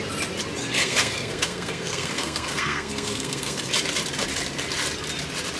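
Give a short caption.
Plastic bag of potting soil crinkling and rustling as it is handled, with scattered light clicks.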